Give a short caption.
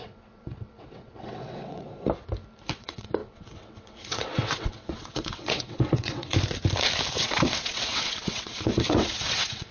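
Scattered taps and clicks of hands handling a cardboard box.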